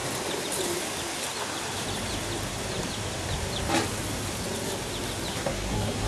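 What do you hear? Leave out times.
Domestic pigeons cooing.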